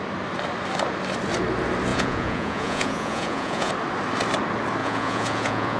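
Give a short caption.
Nissan GT-R R35's twin-turbo V6, breathing through a straight-piped Armytrix exhaust, running steadily at low revs as the car creeps along. Scattered sharp clicks and crackles sound throughout.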